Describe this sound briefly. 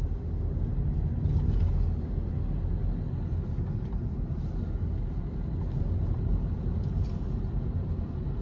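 Road and engine noise inside a moving car's cabin.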